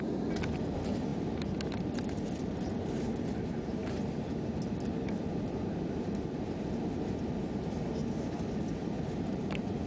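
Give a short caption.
Steady cabin roar of an Airbus A320-family jetliner's engines and airflow, heard from a window seat inside the cabin during descent. A few light clicks sound over the roar.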